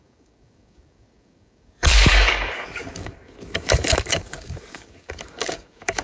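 A single gunshot about one and a half seconds in, its report dying away over about a second, followed by a run of sharper, quieter cracks and rustling.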